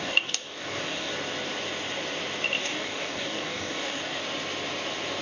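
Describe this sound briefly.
Sharp metallic clicks and knocks from a crankshaft grinder's workhead chuck as its clamps are loosened.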